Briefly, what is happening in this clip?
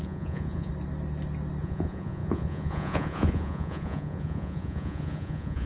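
Handling of a MacBook Air's paperboard retail box and its cardboard shipping carton: light scattered taps, scrapes and rubs as the box is lifted out and turned.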